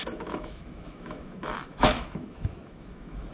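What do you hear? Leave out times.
Metal clicks and clinks of hand tools and handlebar clamp parts on a Kawasaki Versys-X 250 motorcycle as the handlebar-post bolts are worked on to fit handlebar riser spacers: about ten irregular sharp clicks and knocks.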